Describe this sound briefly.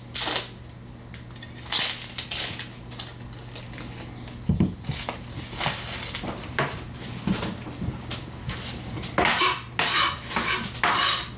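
Chef's knife cutting a red onion on a wooden cutting board.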